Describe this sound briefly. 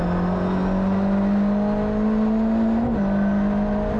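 Fiat 2-litre twin-cam eight-valve four-cylinder engine of a Lada VFTS rally car driven hard, heard from inside the car. It revs up and drops back again and again as it goes through the gears. A short, high steady tone sounds several times.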